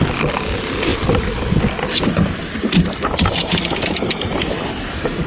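Irregular knocks, thumps and clatter of someone moving about and handling fishing rods in an aluminum jon boat, with a quick run of sharp clicks about three and a half seconds in.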